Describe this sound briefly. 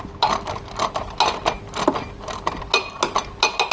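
Hand ratchet clicking as a bolt on the serpentine belt tensioner is turned.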